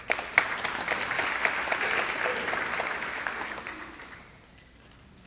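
Audience applauding: a round of many hands clapping that starts suddenly and dies away about four seconds in.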